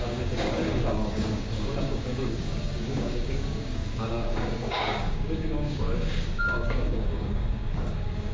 Markcafe, Templin, Deutschland - cafe ambience
Templin, Marktcafe ambience before christmas
(Sony PCM D50, OKM2)
Templin, Germany, November 2016